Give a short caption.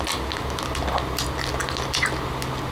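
Close-up wet chewing and mouth clicks of a person biting and eating a ripe, juicy cashew apple: a run of short, irregular smacking clicks.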